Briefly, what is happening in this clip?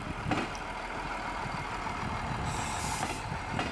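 RA1 diesel railbus rolling past at arrival speed.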